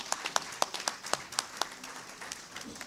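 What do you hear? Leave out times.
Audience applauding.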